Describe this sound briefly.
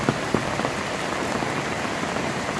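Steady rain falling on wet ground and pavement, with a few sharp ticks of drops landing close by.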